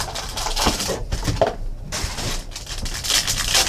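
Foil wrapper of a trading card pack crinkling and tearing in the hands as it is opened, in irregular rustling bursts.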